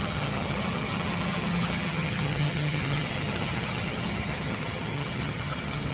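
Steady hiss of heavy rain and traffic on a wet city street, with a low vehicle engine hum that drops in pitch between about two and three seconds in.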